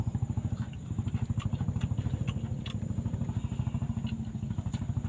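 A small engine running steadily, with a fast, even low throb; a thin, steady high tone sits above it.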